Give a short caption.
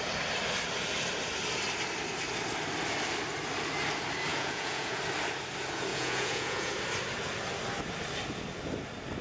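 Boeing 777 twin-engine jetliner flying low on final approach with gear down.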